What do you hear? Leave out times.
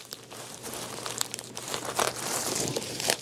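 A plastic-wrapped parcel bound in black tape being pulled open by hand: continuous crinkling and crackling of the plastic, with sharp rips as the tape is torn.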